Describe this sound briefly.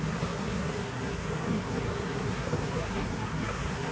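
Honeybees buzzing steadily in a mass around an opened Langstroth hive, with a few faint scrapes and clicks of a metal hive tool working burr comb off the inner cover.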